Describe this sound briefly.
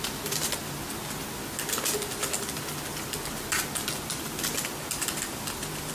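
Typing on a laptop keyboard: scattered, irregular key clicks over a faint low steady hum.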